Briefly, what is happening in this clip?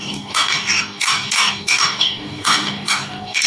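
Metal spoon tapping and scraping against a small ceramic bowl, knocking ginger and green-chilli paste out into a steel dish.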